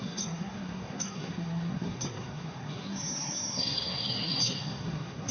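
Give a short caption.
Birdsong laid as a background track.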